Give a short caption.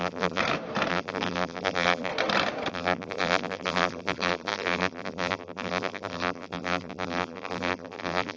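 Toy RC monster truck's small electric motor and plastic gearbox running under load.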